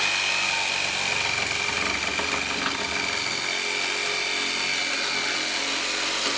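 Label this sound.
jigsaw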